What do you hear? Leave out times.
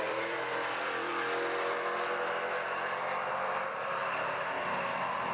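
A Ford Mustang and a Jeep pickup accelerating hard down a drag strip side by side. Their engines rise in pitch and drop back at each gear change.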